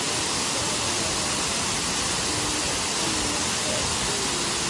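Waterfall cascading over wide rock ledges into a pool: a steady, even rush of falling water.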